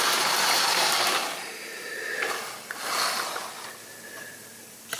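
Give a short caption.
Model railway locomotive running on sectional track: the whirr and rumble of its motor and wheels rises and fades.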